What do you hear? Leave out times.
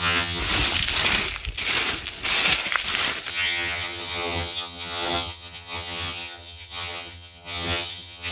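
Hiking boots crunching over loose scree, small stones clinking and shifting underfoot.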